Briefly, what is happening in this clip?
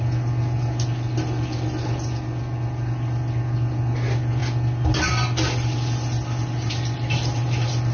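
Washing up at a stainless-steel kitchen sink: scattered clinks and scrapes of dishes and utensils.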